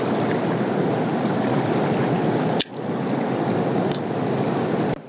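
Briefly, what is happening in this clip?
Fast river water rushing over rocks, a steady rush of noise with no distinct events.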